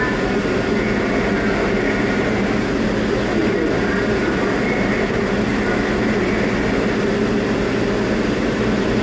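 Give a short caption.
A stationary R62A subway train idling at the platform, its onboard equipment giving a steady, unchanging hum and whir.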